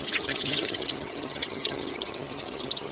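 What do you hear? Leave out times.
Spring water running from spouts in a rock face and splashing steadily into the basin below. There are louder splashes a few times as a cup and bottle are held into the stream to fill.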